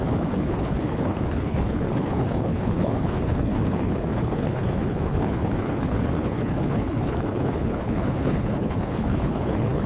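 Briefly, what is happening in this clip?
Motorcycle cruising at highway speed, heard from a camera mounted on the bike: a steady, low, even rush of wind on the microphone mixed with engine and tyre noise.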